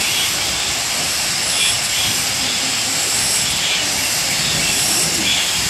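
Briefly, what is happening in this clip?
Steady high-pitched hiss of outdoor forest ambience, with faint calls recurring high up and faint distant voices underneath.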